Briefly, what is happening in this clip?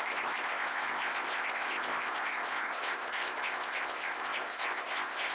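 Audience applauding at length.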